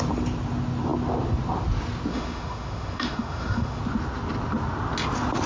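Three short, light plastic clicks spaced a few seconds apart as the cap of a brake master cylinder reservoir is closed and a brake fluid bottle is handled, over a low steady hum.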